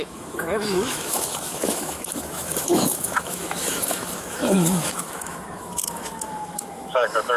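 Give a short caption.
Body-worn camera picking up a handcuffing struggle on the ground: clothing rubbing against the microphone, scattered clicks and knocks of gear and handcuffs, and short grunts and strained vocal sounds.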